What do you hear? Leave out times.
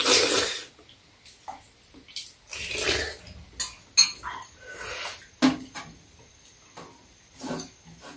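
Metal spoons clinking and scraping against ceramic bowls as two people eat soup, with several short slurps and eating noises between a scatter of sharp clinks.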